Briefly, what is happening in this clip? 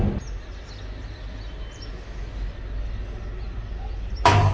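Tableware set down on a metal serving tray.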